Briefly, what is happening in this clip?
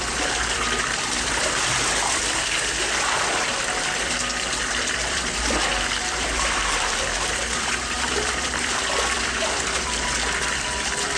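Pool water splashing and trickling around a swimming polar bear.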